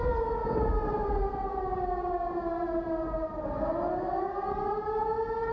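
A sustained siren-like tone from the show's soundtrack over a low rumble. It holds steady, slowly sinks in pitch for about four seconds, then rises back to its first pitch.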